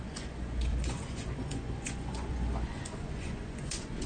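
Hands working electrical insulating tape and wires: faint scattered clicks and rustles, with a sharper click at the start and another near the end.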